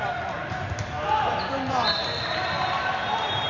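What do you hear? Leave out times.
Indoor volleyball rally in a large, echoing sports hall.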